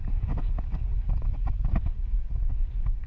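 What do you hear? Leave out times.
Wind buffeting the microphone of a camera on a moving bicycle: a steady low rumble, with frequent small knocks and rattles from the bike on the road.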